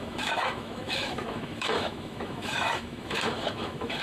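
Steel spatula scraping the bottom of a kadhai while stirring wheat flour roasting in ghee, in irregular rasping strokes about once a second.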